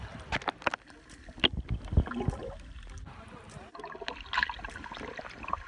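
Seawater splashing and gurgling around a phone as it is dunked at and below the surface, with muffled underwater bubbling. Irregular sharp splashes and thumps of water against the microphone, the loudest about two seconds in.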